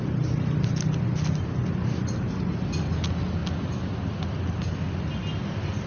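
Steady low engine rumble of nearby motor traffic, with a few light clicks scattered through it.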